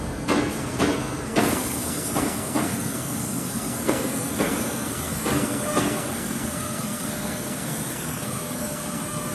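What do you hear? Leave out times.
Busellato Jet 200RT CNC router in operation.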